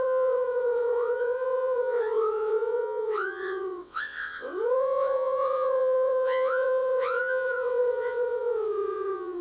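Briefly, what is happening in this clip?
Two long, steady wolf-style howls in a low man's voice.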